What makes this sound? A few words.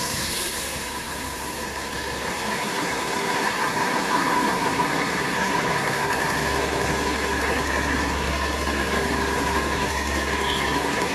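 diesel engine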